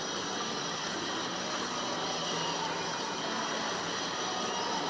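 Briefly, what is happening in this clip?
Steady hiss of an indoor swimming-pool hall: ventilation and water noise.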